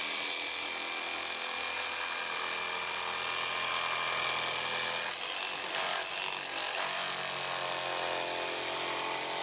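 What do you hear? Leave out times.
A few light handling knocks.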